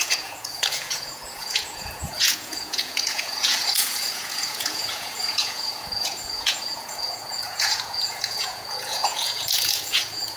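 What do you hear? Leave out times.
An insect trilling steadily at one high pitch in a quiet backyard, with scattered faint clicks and rustles.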